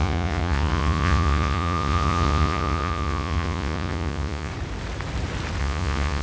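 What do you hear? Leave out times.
A fire vehicle's siren wailing.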